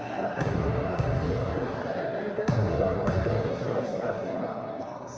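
A basketball bouncing on a hardwood gym floor, several thumps about half a second to a second apart, over a steady murmur of voices echoing in a large sports hall.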